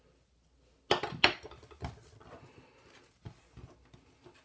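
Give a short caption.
Chef's knife slicing crisp Napa cabbage against a wooden cutting board.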